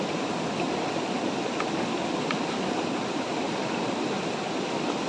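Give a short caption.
River water rushing steadily, with a few faint, sparse taps of a knife on a plastic cutting board as an onion is diced.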